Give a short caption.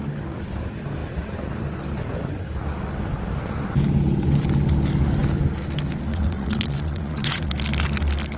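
Wind buffeting the microphone in gusts, a low rumble that rises and falls.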